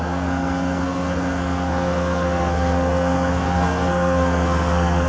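Engine of a Marine Travelift boat hoist running steadily: an even, pitched mechanical hum.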